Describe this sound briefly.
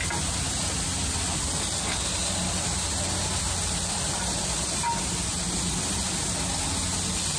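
Chicken breasts sizzling quietly on a gas grill as maple barbecue marinade is brushed onto them, with a few light taps.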